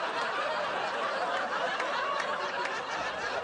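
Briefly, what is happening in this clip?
Sitcom studio audience laughing, a steady sustained crowd laugh.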